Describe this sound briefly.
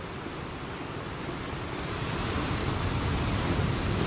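Ocean surf.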